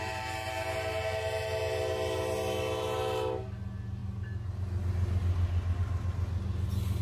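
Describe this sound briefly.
Canadian Pacific GE ES44AC locomotive's air horn sounding a long blast, a short blast and a long blast for the grade crossing.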